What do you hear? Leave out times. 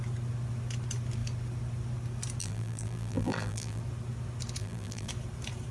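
Small scattered clicks and ticks of a hand screwdriver driving screws into 3D printer extruder hub parts, over a steady low hum.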